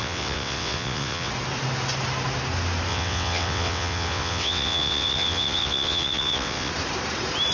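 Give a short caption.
Steady rain hissing, with a low hum underneath.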